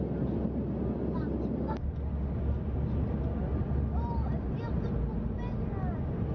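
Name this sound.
airliner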